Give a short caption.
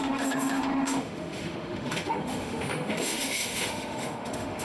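Electric rebar bending machine running through two bending cycles.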